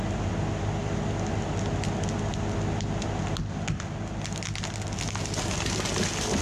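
Bobcat E26 mini excavator's diesel engine running steadily while dead pine wood cracks and splinters under the bucket. The snaps start about two seconds in and come thicker and louder in the second half.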